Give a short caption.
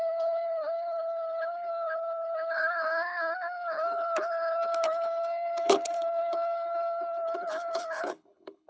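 A child's voice holding one long sung note.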